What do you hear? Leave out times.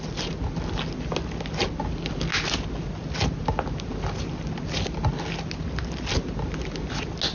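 Clear slime mixed with crushed eyeshadow and glitter being kneaded and squeezed by hand, giving irregular sticky pops and clicks.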